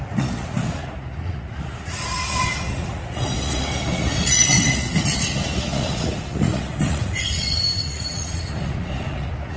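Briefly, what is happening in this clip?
Freight train of autorack cars rolling past: a steady rumble of steel wheels on rail, with high-pitched wheel squeal coming and going several times.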